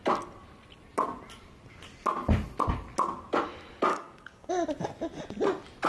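A run of about eight short sharp pops over the first four seconds, then a baby laughing in short bursts near the end.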